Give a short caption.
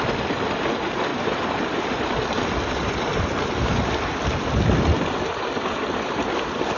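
Water gushing and churning into a concrete irrigation tank, a steady rushing noise like heavy rain.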